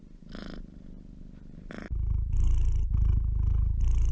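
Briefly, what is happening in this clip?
Domestic cat purring.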